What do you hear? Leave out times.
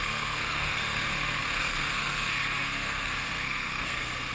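Kawasaki KLX250 single-cylinder dirt bike engine running at a steady cruise, mostly buried under wind rushing over the camera microphone.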